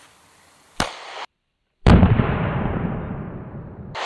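A 9mm pistol shot about a second in, a sharp crack with a short tail that cuts off. Just after two seconds comes a much louder shot, heard up close, that fades away slowly over the following two seconds.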